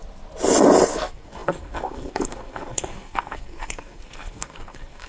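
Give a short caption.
Close-miked eating sounds: chewing glass noodles and clams in rosé sauce, with many small wet mouth clicks.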